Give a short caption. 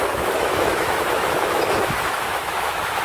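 Small surf washing steadily onto a sandy beach, with wind gusting over the microphone.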